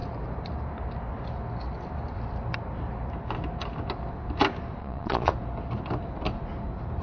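Light plastic and metal clicks and taps of a car trunk latch assembly being handled and fitted against the underside of the trunk lid, with a sharper click about halfway through and a few more just after, over a steady low background hum.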